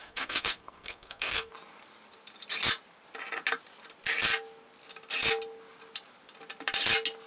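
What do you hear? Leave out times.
Socket ratchet clicking in four quick bursts as Whitworth bolts are run in to hold a rear stub axle on the axle casing.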